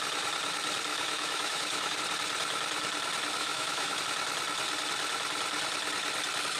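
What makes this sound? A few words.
LEGO engine model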